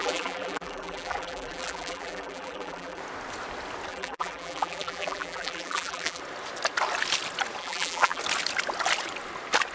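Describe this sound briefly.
Shallow stream running over stones, with hands splashing and sloshing in the water as food is washed in it.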